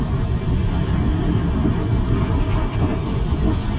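Steady, loud wind rumble on the microphone of a moving bike, mixed with traffic and road noise.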